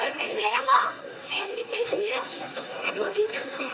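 Long-tailed macaques calling: a run of short, high, wavering squeals and chirps, several overlapping.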